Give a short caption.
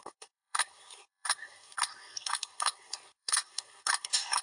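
Computer keyboard and mouse clicking while a form is filled in.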